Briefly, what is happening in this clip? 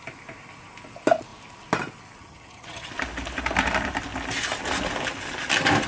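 Kitchen preparation sounds.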